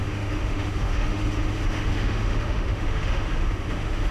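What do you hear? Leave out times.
Faired sport motorcycle ridden at road speed, its engine running under heavy wind noise.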